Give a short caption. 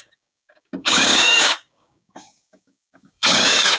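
Cordless power driver with a 10 mm socket running in short bursts as it backs out the valve-cover bolts one by one.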